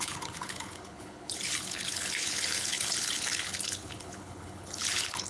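Water poured from an aluminium pot into a steel bowl of halved bitter gourds, a steady splashing pour starting about a second in and lasting about two and a half seconds, with hands swishing and rinsing the pieces in the water before and after.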